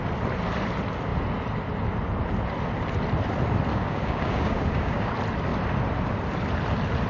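Wind buffeting the microphone over a steady low rumble from a passing cargo ship and the water of the strait.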